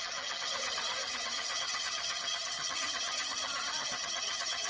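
Car's electric starter motor cranking the engine with a fast, even rhythm that stays steady throughout; the engine does not catch.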